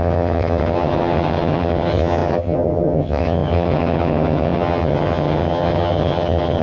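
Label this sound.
wind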